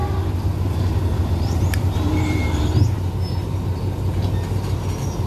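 Diesel-hauled passenger train standing at the platform, its engine running with a steady low drone, with a sharp click about one and a half seconds in.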